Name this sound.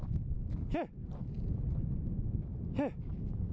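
man's voice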